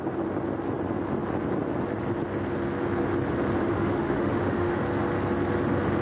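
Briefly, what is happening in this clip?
Paramotor engine and propeller running steadily at cruise power in flight, a constant drone with an even pitch.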